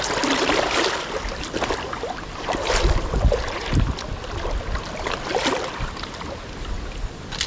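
Shallow stream water rippling and running, with low knocks from handling the camera and gear and a sharp click near the end.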